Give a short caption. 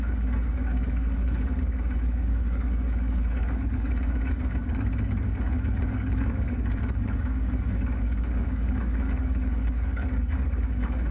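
Takeuchi TL26 compact track loader's diesel engine running steadily and loud, heard from the operator's seat while the machine works dirt.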